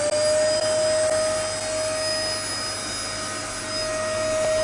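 A steady whine held at one pitch over a low hum. It has just glided up to that pitch as it started, like a motor spinning up to speed.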